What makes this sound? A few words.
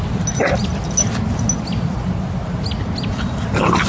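dog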